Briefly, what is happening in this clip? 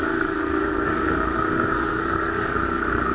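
Bashan 250 ATV's 250 cc engine running while riding.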